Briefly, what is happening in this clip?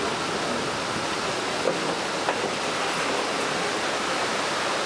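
Steady rushing of Stoney Creek Falls heard from a passing train.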